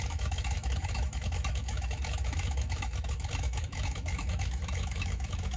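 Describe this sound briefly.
Chevrolet Gen 6 big-block V8 marine engine.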